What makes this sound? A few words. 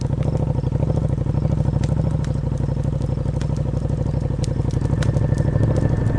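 motorcycle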